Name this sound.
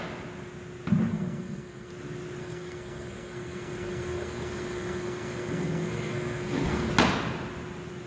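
catcher's mitt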